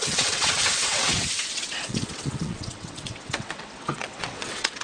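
A bucket of water pouring and splashing over a seated person, stopping about one and a half seconds in, followed by a few gasps and scattered drips and splatters.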